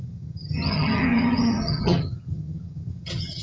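A cow mooing once, one long call of about a second and a half, followed by a sharp click. A short burst of hiss near the end cuts off abruptly.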